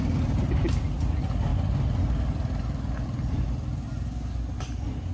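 Small step-through motorcycle engine running close by, then pulling away, its steady low rumble fading over several seconds.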